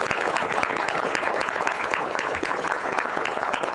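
A large audience applauding, a dense, steady clapping of many hands.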